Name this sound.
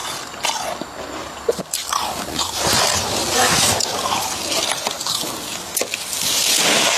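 frost eating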